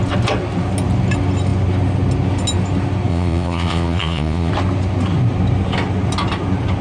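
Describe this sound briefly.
Scattered metallic clicks, clanks and rattles of a trailer hitch and safety chain being hooked up by hand.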